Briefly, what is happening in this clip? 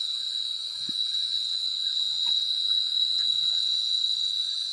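Chorus of night insects: one steady, high-pitched drone that does not let up, with a few faint small knocks beneath it.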